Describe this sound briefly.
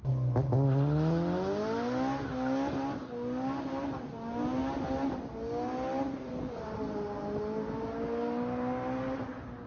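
Honda Civic Si's K20 2.0-litre four-cylinder through a Rev9 full exhaust with Skunk2 headers and a test pipe.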